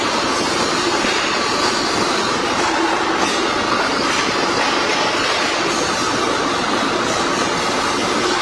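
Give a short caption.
CNC metal-spinning machine forming a steel dished head: a continuous, even noise of metal working with faint steady whining tones and no breaks.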